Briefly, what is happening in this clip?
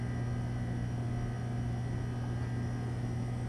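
Steady low hum with a fainter higher overtone, unchanging throughout; no distinct events stand out above it.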